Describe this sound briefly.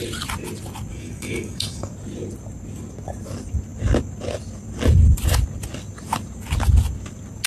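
Powdery freezer frost crunching as it is chewed and scooped with a metal spoon.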